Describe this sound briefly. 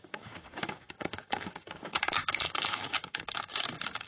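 Plastic and cardboard toy packaging crinkling, crackling and tearing close to the microphone as an action figure is pulled out of its box.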